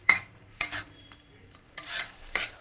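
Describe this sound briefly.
Steel spatula scraping and knocking against an iron kadai while a tomato-onion masala sizzles in oil, being fried down after a splash of water.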